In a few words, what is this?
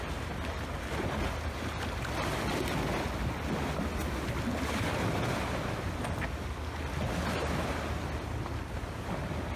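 sea waves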